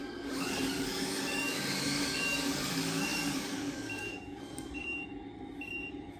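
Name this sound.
RC truck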